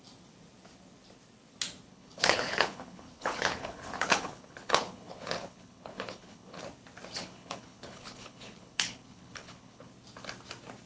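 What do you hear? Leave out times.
A cat batting a ball around inside the plastic tube of a Catit Senses Super Roller Circuit track: irregular clicks and rattles of the ball and paws knocking on the plastic.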